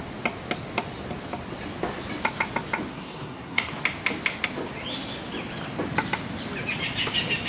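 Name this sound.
hammer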